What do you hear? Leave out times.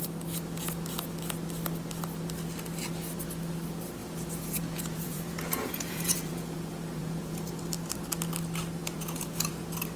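Small scissors snipping mesh netting, a scattered series of short sharp clicks and snips, over a steady low hum.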